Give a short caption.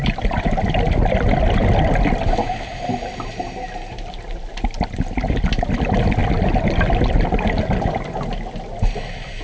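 Scuba diver breathing through a regulator underwater: a short hiss on each inhale.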